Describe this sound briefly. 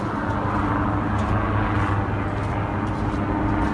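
Steady city hum of distant traffic, with a constant low droning tone underneath.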